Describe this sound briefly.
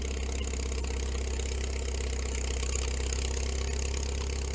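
Engine of a 1940 International Harvester T-9 crawler tractor running steadily under load as it drags a large tree through deep snow.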